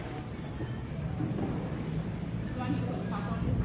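A steady low rumble with indistinct voices talking faintly behind it.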